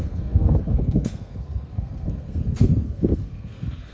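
Leaves and branches of a lime tree rustling as limes are picked by hand, with two sharp snaps, about a second in and near three seconds in. Irregular low rumbling noise sits on the microphone throughout.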